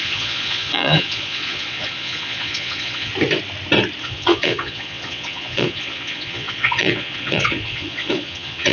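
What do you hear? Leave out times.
A wooden spatula stirring a simmering pot of beef and chana dal stew, with irregular knocks and scrapes against the pot over a faint steady bubbling hiss.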